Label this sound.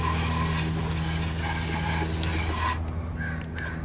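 hose spray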